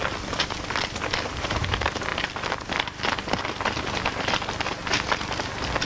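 Hooves of a small herd of black-and-white dairy cows walking on a paved road, a dense run of many overlapping clicks and scuffs.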